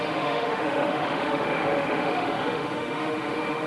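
Airplane flying overhead, a steady drone.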